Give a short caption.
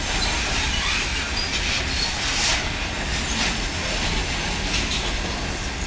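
Freight cars of a passing train rolling by close up: a steady, loud rumble of steel wheels on rail, with occasional clicks at the rail joints and faint wheel squeal now and then.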